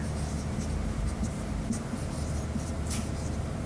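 Chalk writing on a blackboard: faint, short scratches and light taps as symbols are written, over a steady low hum in the room.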